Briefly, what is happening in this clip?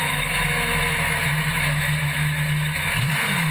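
Onboard sound of a small race vehicle running fast down a paved road: steady rumbling and rushing noise.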